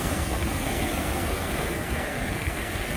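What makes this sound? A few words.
wind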